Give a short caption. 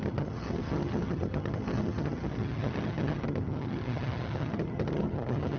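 Aerial fireworks display: a dense, irregular barrage of bangs and crackles from bursting shells.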